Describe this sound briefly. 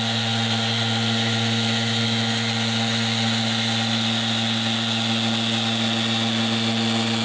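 Festool random orbital sander running steadily, its motor giving a constant hum with a hiss from the abrasive pad working over the painted surface of a wooden panel door.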